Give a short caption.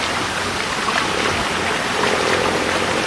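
A boat engine running with a steady low hum, over a constant wash of water and wind noise.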